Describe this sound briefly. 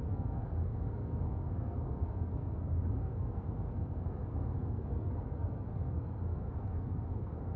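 Steady low rumble of a car's engine and tyres heard inside the cabin while driving.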